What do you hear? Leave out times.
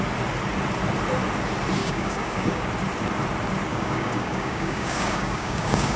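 Steady engine and tyre noise of a moving vehicle, heard from inside its cab, with a few brief swells of hiss.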